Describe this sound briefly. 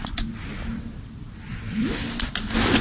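A metal-mesh ice skimmer scraping and knocking against the rim of an ice-fishing hole as slush and ice chips are scooped out.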